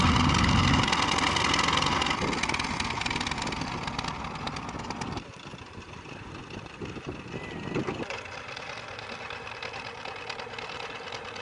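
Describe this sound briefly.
Farm tractor's diesel engine running, heard across several cut-together clips.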